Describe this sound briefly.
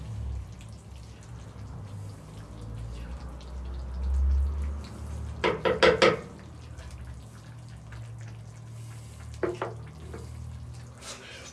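Stew simmering and bubbling in an uncovered cast-iron Dutch oven, with a few clicks of a wooden spoon against the pot early on as it is stirred.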